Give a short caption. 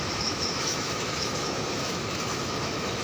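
Passenger train running at speed through a tunnel, heard from an open carriage door: a loud, steady rush of wheels on rails, with a faint steady high whine running through it and occasional clicks.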